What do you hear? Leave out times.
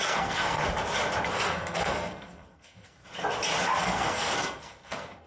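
Corrugated metal roofing sheets being slid and scraped over one another and over the wooden roof frame, rattling as they are shifted into place. The noise comes in several bursts.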